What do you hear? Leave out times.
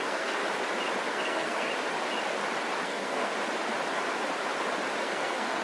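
Shallow river flowing steadily over stones and around stepping stones, a constant rushing of water.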